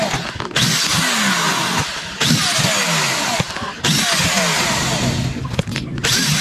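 Corded electric power drill run in short bursts, drilling holes in small metal pieces. Its whine falls in pitch each time the trigger is let go, with brief dips between bursts.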